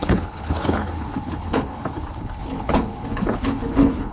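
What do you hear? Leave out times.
Nut driver working the screws of a condenser unit's sheet-metal cabinet panel: scattered clicks, knocks and metal rattles.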